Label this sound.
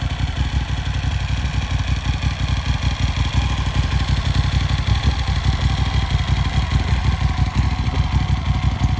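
motorcycle engine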